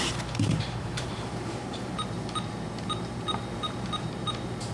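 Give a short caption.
A handheld phone's keypad beeping as a number is dialled.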